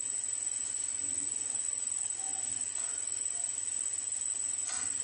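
Steady high-pitched hiss, with a metal slotted spoon stirring thick chickpea curry in a steel pan; one sharp click of the spoon against the pan near the end.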